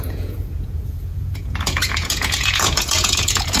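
Ice cubes clinking and rattling in a pot of ice water, with some splashing, as kitchen tongs reach in to lift out blanched asparagus. The rattling starts about two seconds in, after a quiet spell.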